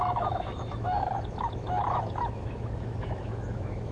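Waterfowl calling: a run of short calls in the first two and a half seconds and a few fainter ones later, over a steady low hum.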